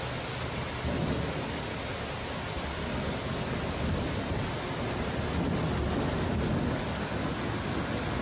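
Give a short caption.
Heavy rain pouring steadily on a street, roofs and yard.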